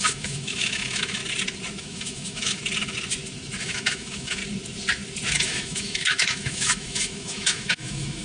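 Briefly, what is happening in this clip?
Felt-tip marker nibs rubbing across paper in strokes, a faint scratchy hiss that comes and goes in stretches, with a few sharp clicks between them.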